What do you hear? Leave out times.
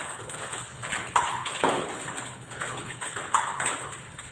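Celluloid-style table tennis balls being hit and bouncing in a multiball drill.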